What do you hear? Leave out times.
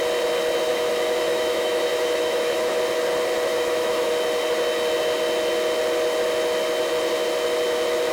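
Search-and-rescue helicopter in a hover: a loud, steady turbine and gearbox whine of several held tones over a rushing rotor noise.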